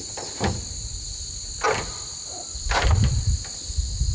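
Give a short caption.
Steady, high-pitched insect chorus running on without a break.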